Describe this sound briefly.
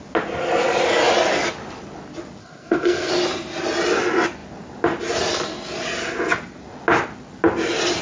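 Chalk scraping on a chalkboard as shapes are drawn.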